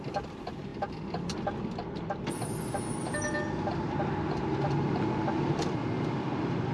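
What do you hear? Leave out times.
Inside a lorry cab at low speed: the truck's diesel engine and road noise.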